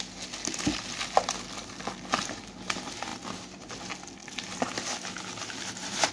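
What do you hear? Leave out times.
Plastic bubble wrap crinkling and crackling as hands pull and peel it off a paperback book, with many small sharp crackles throughout.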